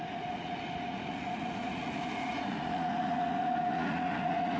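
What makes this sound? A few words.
freight train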